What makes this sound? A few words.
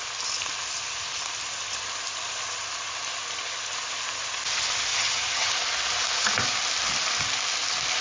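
frying food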